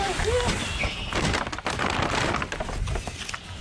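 Gift wrapping paper being torn open and rustled in several quick, noisy rips, loudest around the middle.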